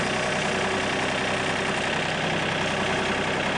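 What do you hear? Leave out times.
John Deere compact tractor's diesel engine running steadily at idle, heard from the operator's seat.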